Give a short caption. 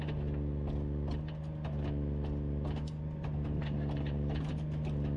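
Jobo ST35 harvester head on a Kranman Bison 11 000 forwarder's crane feeding a thin tree stem and delimbing it.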